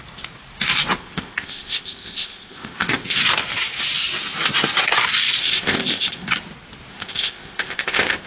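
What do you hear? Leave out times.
Sand-art handling sounds: a paper sheet rustled and tipped with loose coloured sand shaken off it, sand pattering, and a brush scraping on the sheet. They come as irregular taps and clicks mixed with brief hissing swishes.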